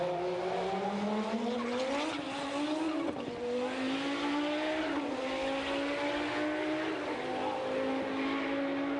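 Audi 200 quattro race car's turbocharged five-cylinder engine running hard under load, its pitch climbing with brief dips about three and seven seconds in.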